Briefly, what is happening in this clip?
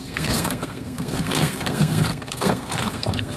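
A plastic poly mailer rustling and crinkling as it is handled, in irregular short bursts.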